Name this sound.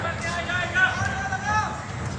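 voices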